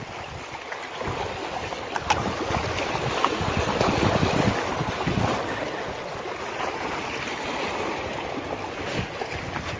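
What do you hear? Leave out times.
A spinning fishing reel and rod being handled, with the reel's mechanism clicking over a steady hiss of wind and sea.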